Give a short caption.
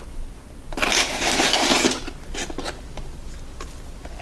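A measuring spoon scooping cornstarch out of a cardboard box and tipping it into a stainless steel bowl: three short scraping, rustling bursts.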